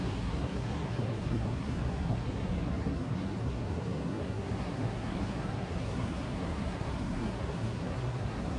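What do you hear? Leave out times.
Ocean surf breaking and washing onto a beach: a steady, full roar of water, swelling slightly a few times as bigger waves break.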